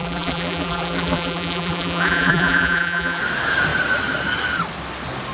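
Water churning and splashing around a Splash Mountain log-flume boat as it runs out of the drop. About two seconds in, a rider lets out one long high-pitched scream.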